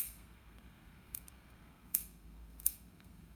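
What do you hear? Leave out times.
Bonsai scissors snipping through the roots of a cypress during root pruning.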